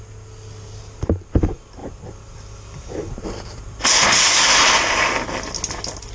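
Boat freshwater line spitting a sudden hiss of air and the last pink antifreeze about three and a half seconds in, fading over about two seconds, after two sharp knocks; the water pump is pushing air because the antifreeze has run out.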